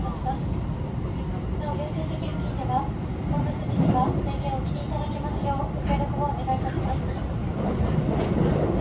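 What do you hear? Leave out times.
Running noise of a JR Tokaido Line rapid train heard from inside the passenger car: a steady low rumble.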